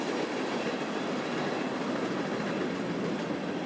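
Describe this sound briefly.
Freight train of tank cars rolling past: a steady, loud noise of steel wheels running on the rails, with repeated clicking as the wheels cross rail joints.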